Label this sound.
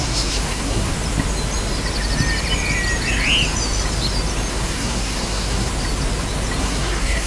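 bird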